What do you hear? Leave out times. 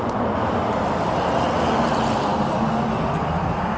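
A road vehicle driving past.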